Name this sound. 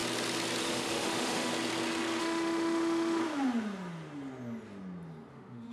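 belt sander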